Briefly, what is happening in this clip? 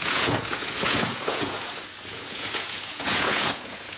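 A plastic mailer bag and bubble wrap crinkle and rustle as a parcel is pulled open and unpacked by hand.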